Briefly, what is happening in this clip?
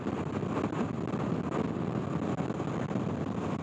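Steady road and engine noise from a moving vehicle driving along a highway.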